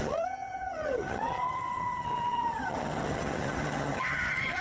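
Water rushing as a rider slides down an enclosed plastic water-slide tube. Two long held yells, each rising, held and then dropping, come in the first three seconds, and a shorter shout comes near the end.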